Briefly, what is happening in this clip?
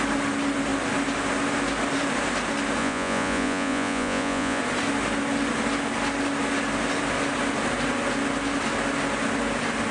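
LMW LR60 ring spinning frames fitted with H-Fang compact spinning attachments, running in production: a loud, steady whir of spindles and drafting rollers over a constant hum, with no change in pace.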